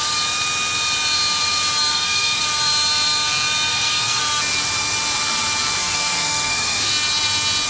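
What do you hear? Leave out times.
A small hand-held rotary grinding tool running at a steady high-pitched whine as its burr cuts a V-groove along a crack in a cast iron cylinder head, to make room for filler.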